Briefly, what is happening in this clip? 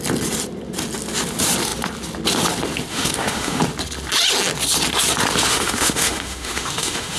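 Zippers on a Tasmanian Tiger Mission Pack backpack being pulled along in a series of short rasping strokes at irregular intervals, as hands open the pack's compartments.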